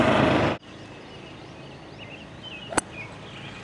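A golf club strikes a teed-up ball with one sharp click about three seconds in, over quiet outdoor ambience with birds chirping. In the first second a loud small engine is running, and it cuts off abruptly.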